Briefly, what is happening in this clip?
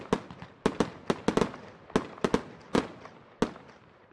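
Röder Blutonium compound firework cake firing, heard from about 85 m: a string of mortar shots and star-shell bursts, each a sharp bang with a trailing echo.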